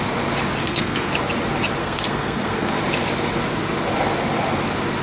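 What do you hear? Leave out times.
Mexican beaded lizard chewing a quail egg: scattered cracks and clicks of eggshell in its jaws.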